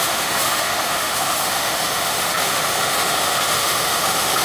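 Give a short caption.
Ford 4000 tractor's diesel engine running steadily under load as it pulls a hay rake through cut hay.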